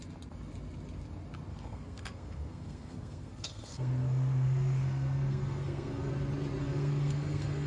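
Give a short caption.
Street-food stall background.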